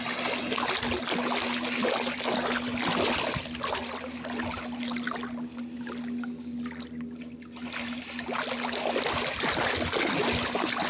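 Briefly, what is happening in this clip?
Wading through shallow flood water by an orangutan and the person following it.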